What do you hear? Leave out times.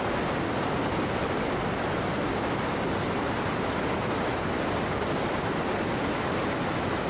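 Fast creek water rushing steadily over rocks in whitewater rapids.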